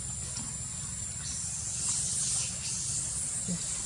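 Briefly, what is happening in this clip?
Tropical forest ambience: a steady high-pitched insect drone over a constant low rumble.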